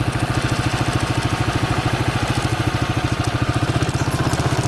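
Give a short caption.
ATV engine running at a steady idle close to the microphone, a fast, even putter.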